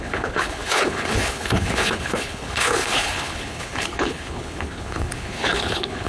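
Dry fallen leaves crackling and scraping on concrete steps under a large snake crawling over them, in irregular short rustles, the loudest about a second in.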